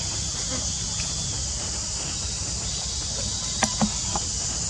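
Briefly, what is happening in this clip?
Steady high-pitched drone of insects in the forest, with a few short sharp clicks on top.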